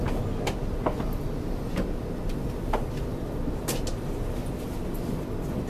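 Passenger train running, heard from inside the carriage: a steady low rumble with irregular sharp clicks and rattles.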